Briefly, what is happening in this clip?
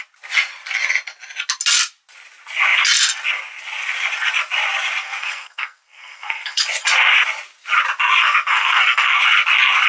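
Metal meat grinder being handled and turned.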